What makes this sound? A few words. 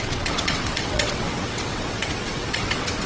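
fingers on plate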